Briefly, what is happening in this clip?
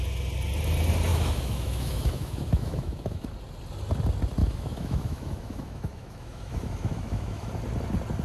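Lexus GX470's 4.7-litre V8 engine pulling the stuck SUV through deep snow.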